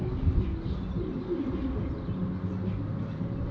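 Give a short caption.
Outdoor ambience.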